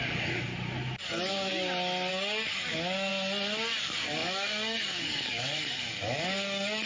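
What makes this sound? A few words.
chainsaw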